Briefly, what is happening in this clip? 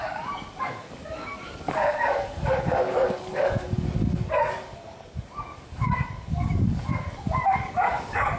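A dog making many short, high-pitched calls in quick succession, some bending up and down in pitch.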